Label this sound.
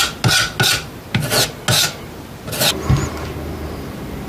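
putty knife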